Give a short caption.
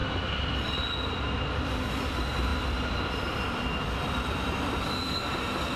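BNSF double-stack container freight train rolling past behind its diesel locomotives: a loud, steady rumble of wheels on rail with thin, high wheel squeal that comes and goes.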